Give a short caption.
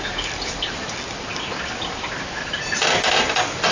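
Cimbali M39 Dosatron espresso machine's pump running with a steady hum during the espresso extraction.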